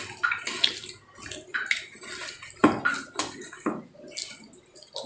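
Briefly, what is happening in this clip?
Hands squishing and turning marinated chicken drumsticks in a steel bowl: faint, irregular wet squelches and slaps.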